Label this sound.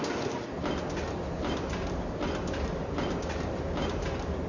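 power press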